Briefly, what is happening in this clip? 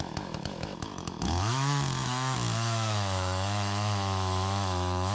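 Gas chainsaw starting, running and revving up.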